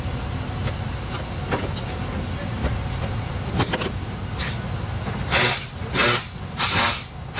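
Four short, loud, noisy bursts about two-thirds of a second apart in the second half, from a tool worked inside the stripped driver door of a 1999 Ford F-150, over a steady low rumble.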